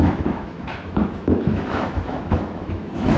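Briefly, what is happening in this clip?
A dog tearing a cardboard box apart with its teeth and paws: irregular ripping, scraping and crumpling of cardboard, with scattered sharp clicks and knocks.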